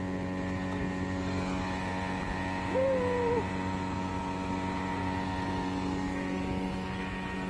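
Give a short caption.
A speedboat's outboard motor running steadily at speed, a stack of even engine tones holding a constant pitch.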